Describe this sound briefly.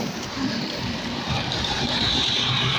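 Model Class 24 and Class 40 diesel locomotives running round the layout with their trains.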